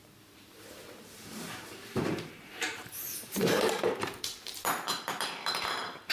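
Clinks and knocks of glass jars and a metal tin being handled on a wooden table. The sounds start about one and a half seconds in and come thick and fast in the second half, some ringing briefly.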